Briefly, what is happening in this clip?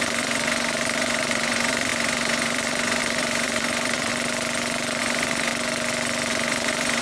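Film projector running: a steady, rapid mechanical clatter with a whir.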